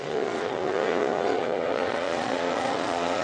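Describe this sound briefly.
Dirt late model race cars with crate V8 engines running laps around a dirt oval, heard from the grandstands as a continuous engine drone that swells and eases slightly as the cars circle.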